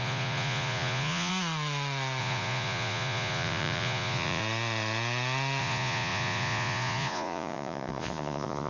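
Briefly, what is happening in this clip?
Two-stroke chainsaw held at high revs cutting through oak wood, its pitch sagging several times as the chain loads up in the cut.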